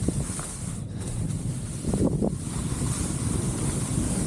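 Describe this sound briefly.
Wind rushing over the camera microphone while skiing downhill, over the hiss and scrape of skis on slushy spring snow.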